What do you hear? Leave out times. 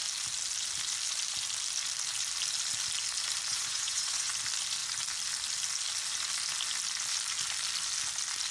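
Pieces of koi mach (climbing perch) frying in hot oil. A steady sizzle runs throughout, with constant small crackles and pops of spitting oil.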